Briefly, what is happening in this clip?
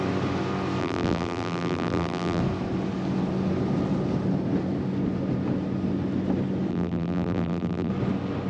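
Small boat's outboard motor running steadily at cruising speed, with wind buffeting the microphone.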